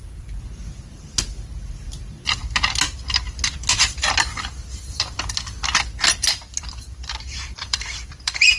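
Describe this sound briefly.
Metal tools being handled, a folding shovel among them: quick runs of sharp clicks and scraping strokes.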